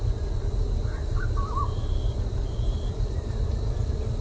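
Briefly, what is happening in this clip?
Steady low rumble of outdoor background noise.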